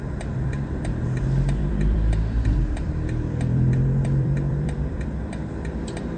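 BMW i4 M50 electric car pulling away, heard inside the cabin: a low drive hum and road rumble swell as it accelerates, with a faint rising whine. A steady light ticking runs underneath.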